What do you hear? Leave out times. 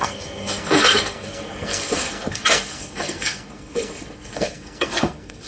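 Kitchen utensils clinking and knocking against a container: a few separate, irregular knocks.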